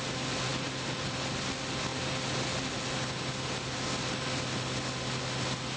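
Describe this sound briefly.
Electric motor and propeller of a Skywalker FPV model plane running steadily in flight, a constant whine over loud wind rush.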